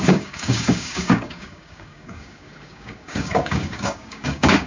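Cardboard box and packaging being handled and moved aside: a few knocks and scuffs in the first second and a half, then another cluster later on, the last one the loudest.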